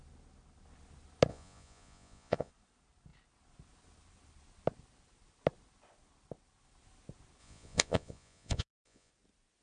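Irregular sharp clicks and taps, about nine in all, over a faint low hum, with the sound dropping out completely for about a second near the end.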